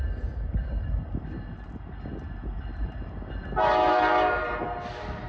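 Air horn of an approaching Norfolk Southern diesel locomotive: one loud blast about three and a half seconds in, then a shorter, fainter one near the end, over a low rumble.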